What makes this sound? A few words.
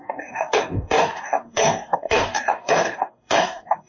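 metal tapping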